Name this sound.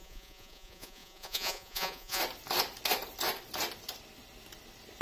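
utensil knocks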